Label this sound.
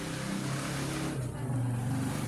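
motor vehicle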